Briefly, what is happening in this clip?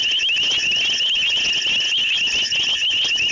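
Steady, high-pitched chorus of night insects: a continuous, finely pulsing trill that never breaks.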